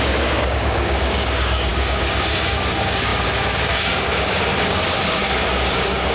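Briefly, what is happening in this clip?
Freight train of autorack cars rolling past close by: a loud, continuous rumble of wheels on rail.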